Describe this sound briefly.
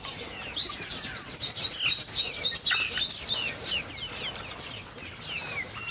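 Young chickens peeping, with many short chirps that fall in pitch.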